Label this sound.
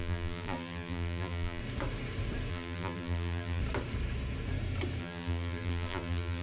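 spatula stirring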